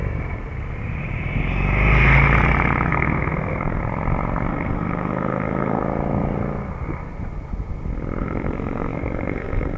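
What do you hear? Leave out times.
Motor vehicles passing close by one after another, engines accelerating away.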